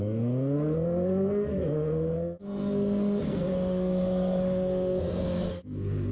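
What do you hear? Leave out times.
Benelli SRK 600's 600 cc inline-four engine in three cut-together clips. In the first it accelerates.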